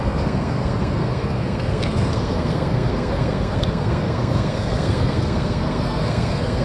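Steady low rumble of outdoor background noise, with one short loud thump near the end and a few faint high ticks.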